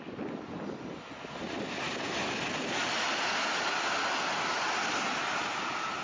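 Electric passenger train passing close by: a rushing noise of wheels and air that swells about one and a half to two and a half seconds in, with a steady high whine underneath. Wind buffets the microphone.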